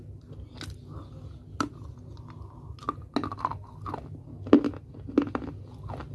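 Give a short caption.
A person biting and chewing pieces of baked clay pot close to the microphone: sharp, crisp crunches between slower grinding chews.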